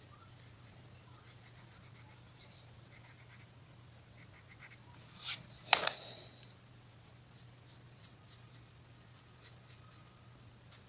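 Felt-tip marker drawing on paper: faint, short scratchy strokes in small groups, with one sharper tap a little past halfway.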